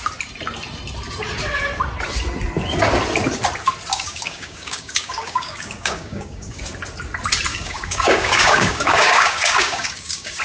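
Water splashing and sloshing in a small pool as a monkey plays at the edge, in irregular bouts with the louder splashes near the end.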